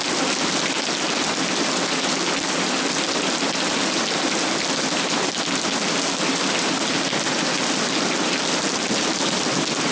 SQN, Brasília, DF, Brasil - Rain and Thunders
Rain and thunders in the nightfall in Brasília, Brazil.
Brasilia, Federal District, Brazil, 14 February 2014, ~18:00